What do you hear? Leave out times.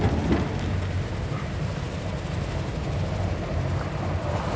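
Sasara snow-sweeping streetcar running along the tracks, its rotating bamboo brooms sweeping snow off the rails.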